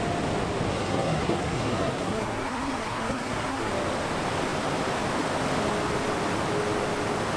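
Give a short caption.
Creek water rushing over granite rapids: a steady, loud rushing that does not let up.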